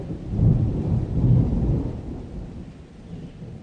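Rolling thunder: a low rumble that surges twice in the first two seconds, then fades away.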